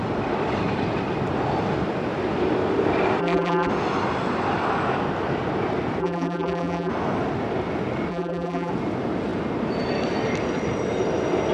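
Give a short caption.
Freight car wheels squealing on the rails as an Alco RS32 diesel locomotive pulls a hopper slowly through a switch.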